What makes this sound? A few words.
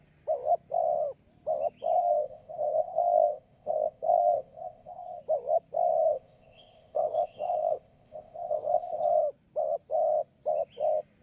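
dove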